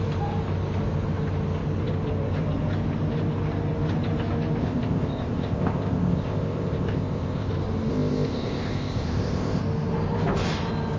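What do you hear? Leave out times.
Hitachi Zaxis 210 amphibious excavator's diesel engine running steadily as the machine works its arm and bucket, with a tone that strengthens and fades as the load changes.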